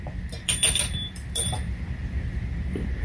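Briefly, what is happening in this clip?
Small metal candle-care tools (snuffer, wick trimmer, wick dipper) clinking lightly as they are handled.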